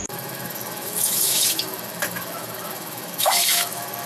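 Water poured from a steel tumbler into an empty stainless-steel cooking pot, in two short pours about two seconds apart, with a single sharp click between them.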